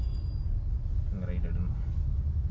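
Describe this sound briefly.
Steady low rumble of a car's engine and road noise heard inside the cabin as the car moves slowly.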